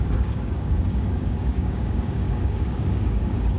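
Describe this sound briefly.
Volkswagen single-cab pickup under way, its engine and drivetrain making a steady low rumble with no odd noises: quiet as a mouse.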